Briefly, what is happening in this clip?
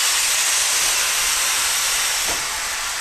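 BR Standard Class 4 4-6-0 steam locomotive hissing steam steadily as it moves slowly.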